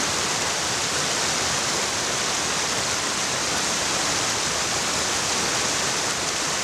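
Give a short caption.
Small waterfall and rapids: water pouring over rock ledges and rushing over a stony streambed, a steady, even rush of water.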